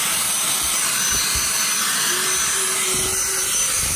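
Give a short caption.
Dyson cordless handheld vacuum running steadily with a high whine, sucking up the sawdust left from drilling a hole in the desk. A few low knocks come from the nozzle bumping the wood.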